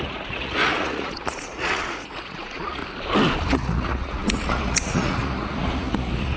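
Wind buffeting the microphone over churning, splashing sea water in choppy surf, growing louder about halfway through.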